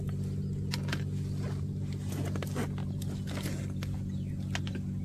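Boat engine running at a steady pitch, with scattered light clicks and knocks over it.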